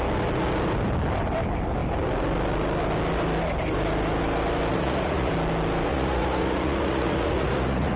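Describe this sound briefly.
Go-kart engine running hard, heard from the driver's seat. Its pitch climbs and drops again several times as the kart speeds up and slows for the corners, over a loud rushing noise.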